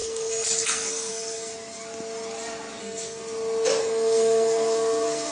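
A steady machine hum at one pitch, with a few scattered clicks and knocks over it.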